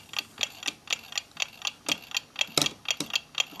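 A mechanical clock ticking steadily, about three ticks a second.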